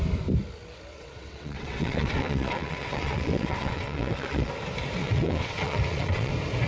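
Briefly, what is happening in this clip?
Backhoe loader's diesel engine running under load as its front bucket pushes and levels soil, the engine note swelling and easing as it works.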